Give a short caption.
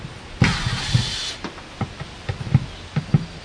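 Knocks and clunks from working on a pontoon boat's old seats.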